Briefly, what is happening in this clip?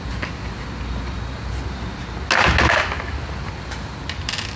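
Molded plastic body panels of a Power Wheels ride-on Jeep being handled.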